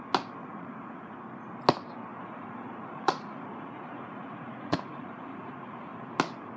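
Footsteps of heeled boots on a hard floor: five sharp clicks about a second and a half apart, over a steady faint hiss.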